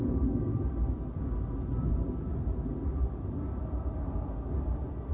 forest near village Niedertiefenbach, midnight ambience with sounds of an Oktoberfest party, the unavoidable aircraft crossing and one ore more Tawny owls calling, Strix aluco. But not completely sure here...
(Sony PCM D50, Primo EM172)
3 November 2019, ~00:00